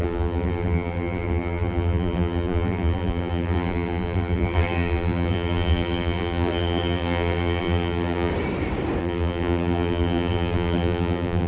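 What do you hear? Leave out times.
R46 New York subway car running at speed, heard from inside the car: a steady loud rumble of wheels on track.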